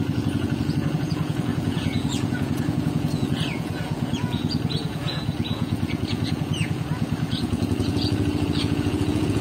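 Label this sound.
engine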